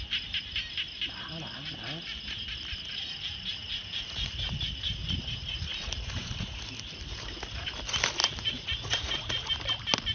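Night insects chirping in a steady, high, rapidly pulsing chorus over low rumbling handling noise, with a few sharp clicks about seven and a half seconds in.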